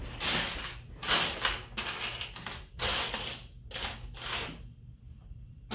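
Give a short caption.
Plastic Lego pieces clicking and rattling as they are handled and snapped together.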